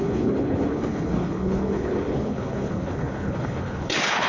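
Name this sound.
gunshot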